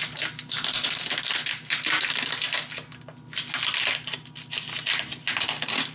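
Trading cards being handled and squared up, and the foil wrapper of a Pokémon TCG booster pack crinkling as it is picked up: two stretches of rustling and light clicking with a short pause about two and a half seconds in.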